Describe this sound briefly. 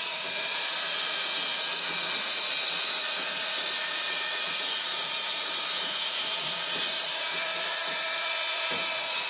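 Grinder with an abrasive cut-off wheel running steadily as it cuts down a bolt, a high-pitched whine with a loud grinding hiss.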